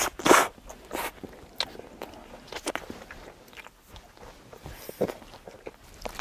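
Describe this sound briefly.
A person biting into and chewing a burger close by, in irregular crunchy bites.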